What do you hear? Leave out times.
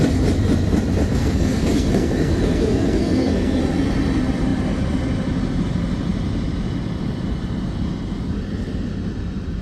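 Amtrak train rolling along the rails with a steady low rumble that slowly fades as it moves away.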